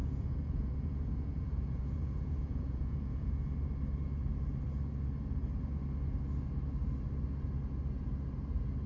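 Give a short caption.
Steady low rumble of a car driving along, engine and road noise heard from inside the cabin.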